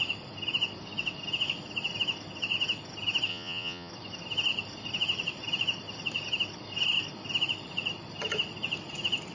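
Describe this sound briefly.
Mole cricket calling.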